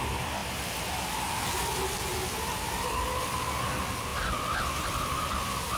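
Strong wind driving snow across open ground: a steady rushing hiss with a wavering, whistling howl that grows stronger about four seconds in.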